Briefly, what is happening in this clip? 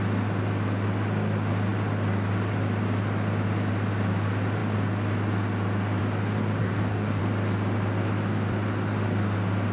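Penta TMR feed mixer running steadily while its vertical auger turns and processes hay in the tub: an even, low mechanical hum with no change in pitch or load.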